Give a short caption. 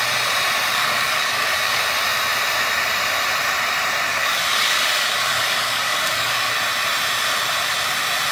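Steady hiss of a handheld butane micro torch flame heating a brass ferrule on a speaker binding post to flow solder into it.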